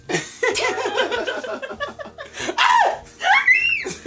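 Two people laughing loudly together, with a high rising-and-falling squeal a little past three seconds in.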